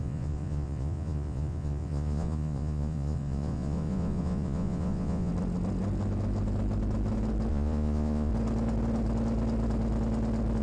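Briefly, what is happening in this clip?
Turbocharged BMW S50B32 3.2-litre inline-six in an E30 M3, idling loudly through its exhaust just after starting.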